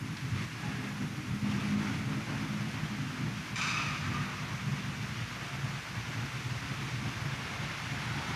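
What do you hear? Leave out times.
Low, steady background rumble of a large crowded church as the congregation gets to its feet.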